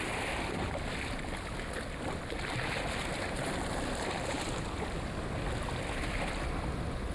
The sound of the sea seashores, Sound of the waves, Very hot weather
Sony PCM D50+ Soundman OKM II
Toucheng Township, Yilan County, Taiwan